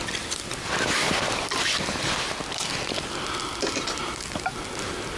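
Dry sticks being laid onto a small campfire: light rustling with scattered knocks and snaps of wood, the sharpest about two and a half seconds in.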